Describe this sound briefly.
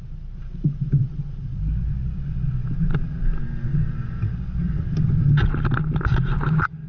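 Outboard-powered skiff under way on open water, its Mercury Racing 400R supercharged inline-six outboard running.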